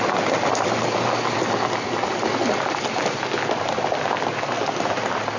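Tyres of a 1963 Ford Thunderbird crunching over loose gravel as the car rolls along, a dense crackle of small stones popping and grinding.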